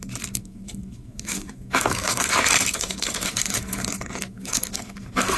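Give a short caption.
Clear plastic packaging bags crinkling and rustling as bagged accessories, including a coiled charging cable, are handled and lifted out of a box tray.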